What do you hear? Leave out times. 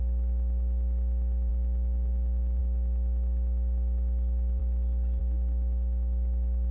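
A steady low hum with several faint steady tones above it, unchanging throughout.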